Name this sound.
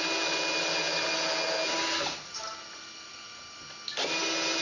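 cordless drill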